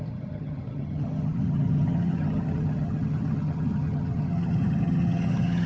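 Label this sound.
car engine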